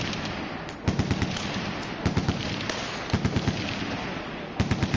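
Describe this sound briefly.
Loud machine gun fire.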